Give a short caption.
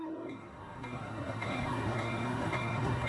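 Diesel freight locomotives with the lead unit sounding its multi-note air horn.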